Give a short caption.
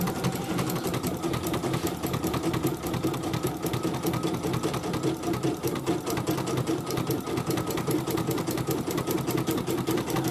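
CNY portable computerized embroidery machine stitching through thick fabric, its needle running in a fast, steady rhythm.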